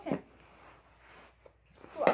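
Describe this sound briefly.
Young children's voices exclaiming and calling out, several loud high-pitched calls.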